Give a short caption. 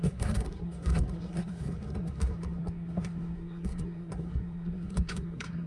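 Scattered small clicks, taps and scrapes of hands working a voltmeter's plastic mounting ring and its wires.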